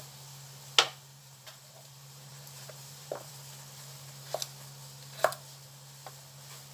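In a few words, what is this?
knife chopping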